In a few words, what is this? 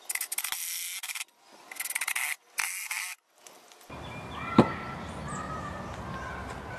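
cordless drill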